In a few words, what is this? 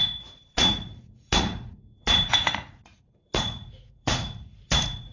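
blacksmith hammer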